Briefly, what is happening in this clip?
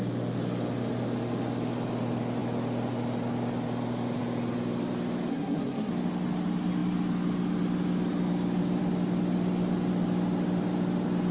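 Beechcraft Bonanza's piston engine and propeller droning steadily in cruise, heard inside the cabin.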